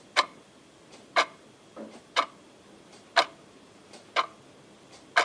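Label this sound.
clock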